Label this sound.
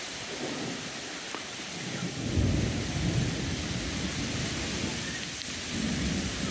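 thunderstorm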